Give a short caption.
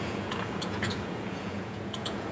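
Computer keyboard keystrokes.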